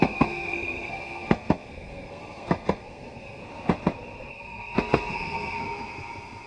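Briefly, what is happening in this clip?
NS Sprinter electric multiple-unit train passing close along the platform, with a steady high whine.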